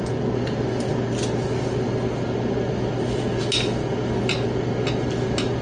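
A piston ring compressor being handled and fitted around a piston: a few light metallic clicks, with one sharper click about three and a half seconds in, over a steady hum.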